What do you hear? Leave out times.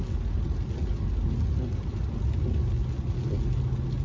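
Road noise heard inside a moving car's cabin on a wet freeway: a steady low rumble of tyres and engine that swells and eases slightly.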